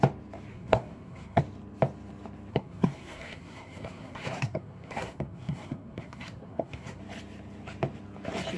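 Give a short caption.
Wooden spoon beating butter and sugar together in a plastic mixing bowl: irregular knocks and scrapes of the spoon against the bowl, over a steady hum from the preheating oven's fan.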